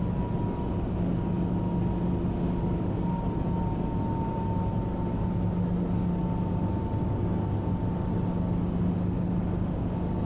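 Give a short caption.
MTR metro train standing at the platform.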